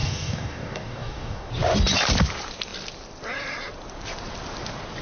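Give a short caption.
A sword stroke in a beheading.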